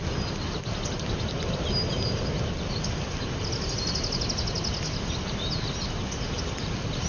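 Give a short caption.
Small songbirds giving many short, high chip calls.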